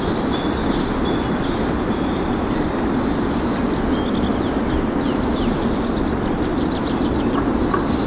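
Small birds chirping and twittering in quick, high sweeps over a steady rushing background noise, the chirps thickest near the start and again near the end.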